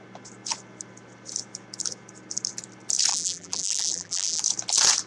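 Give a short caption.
A foil trading-card pack being torn open by hand.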